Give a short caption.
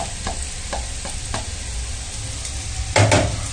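Masala frying in a pan on a gas burner, a steady faint sizzle, broken by a handful of sharp clicks and knocks from spice containers and their lids being handled.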